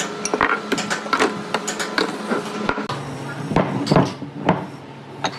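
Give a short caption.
Wood chisel working a mortise in a hardwood beam: a string of irregular sharp knocks and cracking chips.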